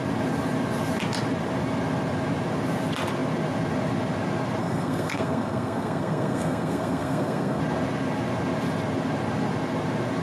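Playing cards snapped off the deck and dealt down onto a cloth close-up mat: three short sharp clicks, about a second and a half, three and five seconds in, the first a quick double. Under them a steady mechanical hum, like a fan, runs throughout.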